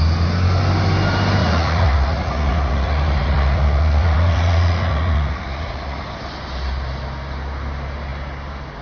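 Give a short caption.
City transit bus passing close by, loud, with gusty noise on the microphone. After a sudden drop in level there is a short, sharp hiss.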